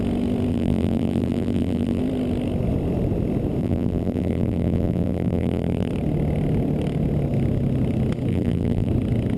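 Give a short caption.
Honda XR650L's single-cylinder four-stroke engine running under way at road speed over a steady rushing noise.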